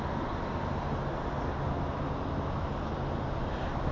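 Steady outdoor background noise on a rooftop, a constant rushing sound with a low hum underneath.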